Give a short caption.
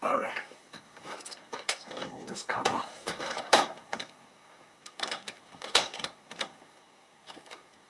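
Plastic case of an Atari 1050 floppy disk drive being handled and opened, its top cover lifted off: irregular clicks and knocks of plastic parts, scattered through the whole time.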